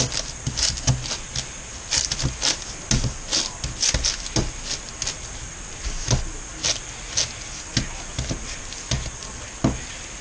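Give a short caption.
A MoYu Meilong 10x10x10 plastic puzzle cube being turned one-handed while its centers are built.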